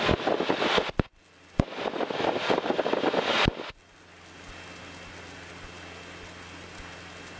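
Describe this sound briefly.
Loud crackling static on the Cessna 150's cockpit intercom audio, cutting in and out abruptly several times.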